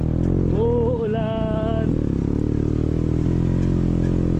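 Motorcycle engine running steadily while under way, heard close from its sidecar. About a second in, a brief wavering high call rises over it.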